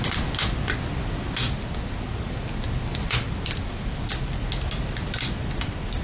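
Scattered small clicks and crackles of fingers picking and peeling adhesive tape from the plastic edge of a laptop screen panel, the two sharpest about one and three seconds in.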